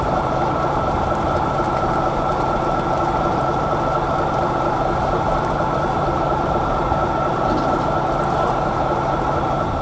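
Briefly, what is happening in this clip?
A boat engine running at a steady speed: a constant drone with a steady high tone above it.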